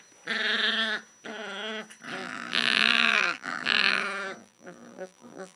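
Alaskan Malamute puppies whining as they mouth each other in play: a run of short pitched calls that bend in pitch, loudest and harshest about halfway through, then trailing off into fainter, shorter whimpers near the end.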